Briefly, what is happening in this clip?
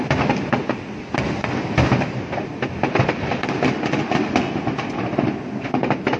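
Aerial fireworks display going off in a rapid, continuous run of bangs and crackles.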